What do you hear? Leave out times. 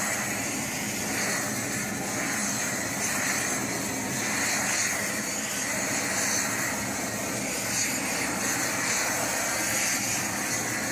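Gas burner torch burning steadily as its flame chars the surface of wooden posts, the burning stage of shou sugi ban wood preserving.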